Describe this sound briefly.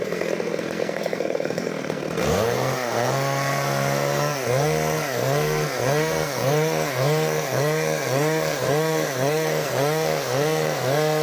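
Stihl MS 382 two-stroke chainsaw running at high revs while cutting wood.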